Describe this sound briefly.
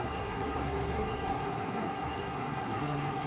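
Poreba TR135B2 lathe headstock running under power, its spindle gearing giving a steady whine with several fixed tones.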